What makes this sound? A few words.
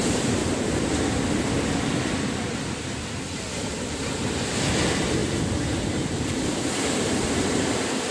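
ocean waves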